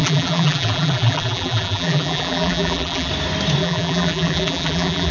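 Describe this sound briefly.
Okuma multitasking CNC lathe turning a large martensitic stainless steel shaft under flood coolant: steady machining and spindle noise with a thin steady whine, coolant spray hissing and an uneven low rumble from the cut.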